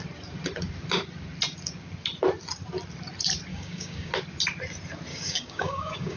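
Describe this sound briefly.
Close-up eating by hand: irregular wet smacks and clicks of chewing and of gnawing chicken bones, over a low steady hum.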